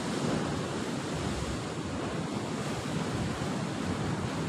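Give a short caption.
Ocean surf breaking and washing against the rocks below, a steady rushing wash of waves.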